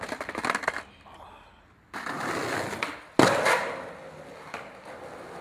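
Skateboard wheels rolling and rattling over paving stones, then after a short quiet gap, skateboard wheels rolling on a smooth tiled floor, with one sharp clack of the board about three and a half seconds in before the rolling goes on.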